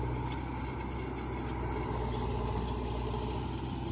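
Heavy diesel engine of a working machine idling steadily with a low, even drone.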